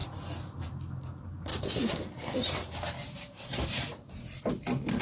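Plastic parts and packaging being handled on a tabletop: scattered light rustles and knocks, busier near the end.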